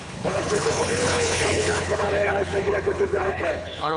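A motor vehicle's engine running steadily, with a hiss about a second in, and voices near the start and end.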